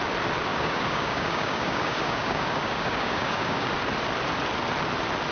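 A steady, even hiss like rain falling, with no breaks or single sharp sounds.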